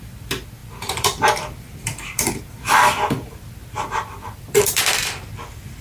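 Irregular small plastic clicks, taps and scrapes of a graphics card's cooling fan and plastic shroud being handled and worked loose by hand.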